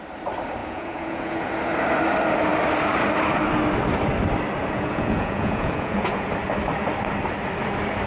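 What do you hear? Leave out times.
Goods train passing at speed.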